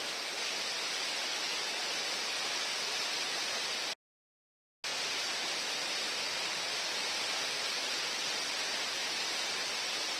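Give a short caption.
Whitewater rushing steadily through a river hole, the churning, foaming water of a standing wave.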